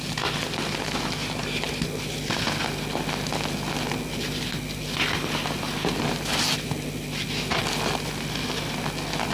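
Gel-reformed gym chalk blocks squeezed and crumbled by hand, giving irregular soft crunches and crackles as the powdery chunks break apart; the loudest crunch comes about eight seconds in.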